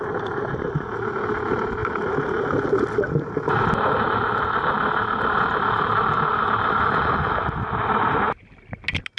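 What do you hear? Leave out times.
Muffled, steady rush and gurgle of water heard through an underwater camera as a hooked barracuda is drawn in near the surface.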